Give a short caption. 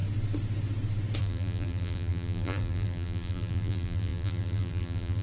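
A steady low hum throughout, with a few faint sharp clicks and smacks from someone eating by hand and chewing.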